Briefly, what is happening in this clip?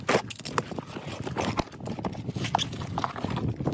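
Small cardboard shipping box being opened by hand and a packaged part pulled out: irregular taps and rustling of cardboard flaps and packaging.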